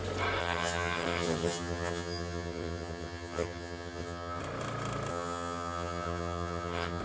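Vehicle engine running at low speed over a rough dirt track, heard from inside the cab, with sharp knocks and rattles as it goes over bumps. The engine note shifts about halfway through, and a faint steady whine joins it.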